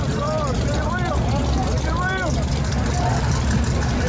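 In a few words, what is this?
car engine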